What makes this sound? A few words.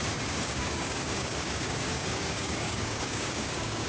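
waterfall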